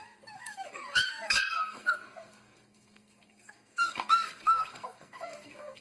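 A litter of five-week-old Boxer puppies yipping, barking and whining together in short high-pitched calls that slide down in pitch and overlap. Two thumps come about a second in, and the calls pause briefly near the middle before starting up again.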